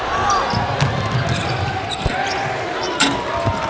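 Live college basketball in a gym: the ball bouncing on the hardwood floor, sneaker squeaks and crowd noise, with one sharp bang a little after three seconds in.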